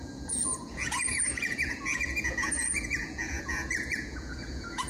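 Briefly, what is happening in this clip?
Rainbow lorikeets calling while they feed.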